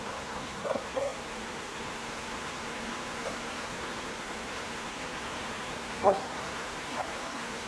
sound of water streams, Dogs barking
Zoom H4n +Rode NT4